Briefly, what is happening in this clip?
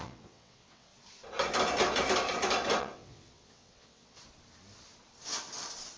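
Metal scraping and rasping against a cast iron skillet on the gas range as roux is worked into the sauce.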